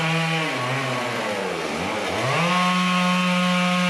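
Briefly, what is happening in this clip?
Two-stroke chainsaw cutting into a thick wooden slab, running at high revs through long cuts. Its pitch drops sharply and climbs back again about a dozen times as the throttle is let off and opened up again.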